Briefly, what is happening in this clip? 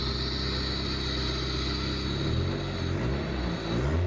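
Freshly rebuilt turbocharged Honda four-cylinder engine idling on one of its first runs.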